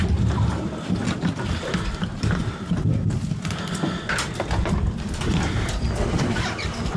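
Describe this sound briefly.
Irregular knocks and clicks of fish being handled and unhooked with pliers on a plastic esky lid, over a low rumble.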